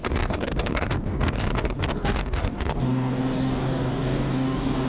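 Bass boat under way, powered by an Evinrude 250 V6 two-stroke outboard. For the first three seconds wind buffets the microphone in rapid gusts over the rush of the hull. At about three seconds the buffeting stops suddenly and the outboard's steady hum comes through.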